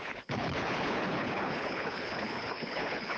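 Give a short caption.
Stone viaduct collapsing.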